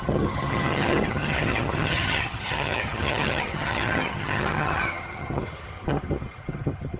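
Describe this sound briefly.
SJ X2000 electric high-speed train passing at speed: a brief horn toot as it nears.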